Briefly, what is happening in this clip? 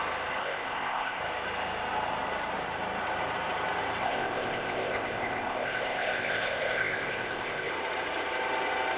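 Eurocopter EC135 air-ambulance helicopter lifting off and climbing away overhead: loud, steady turbine whine and rotor noise.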